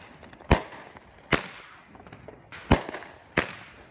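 Red Rhino Eye Candy 200 gram consumer firework cake firing its shots: sharp bangs about a second apart, each trailing off in a short echo.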